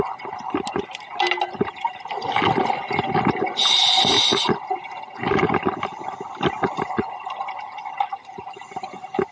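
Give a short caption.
A scuba diver breathing through a regulator underwater.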